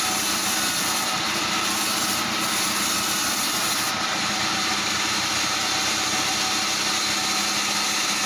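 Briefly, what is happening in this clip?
Sawmill band saw running steadily, its blade cutting through a very hard acacia log.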